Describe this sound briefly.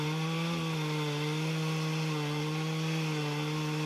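Stihl MS 440 two-stroke chainsaw running at full throttle in an Alaskan chainsaw mill, ripping lengthwise through a southern yellow pine log. The engine note holds steady, dipping in pitch and recovering a couple of times as the chain takes load.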